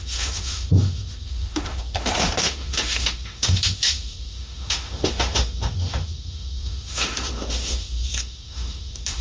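Sheets of cardstock handled on a cutting mat: paper rustling and sliding, with scattered light taps and ticks as the layers are picked up and set down, and a soft thump about half a second in.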